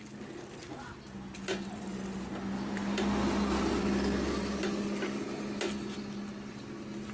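Honda Revo rear wheel spinning on its stand, its drive chain and drum brake turning with a steady whirring hum that swells around the middle and eases off, with a few sharp clicks. This is a spin test of the freshly repaired rear drum brake.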